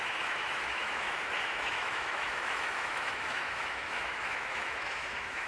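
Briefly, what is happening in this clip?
A choir's final chord dying away with the room's echo, a moment of quiet.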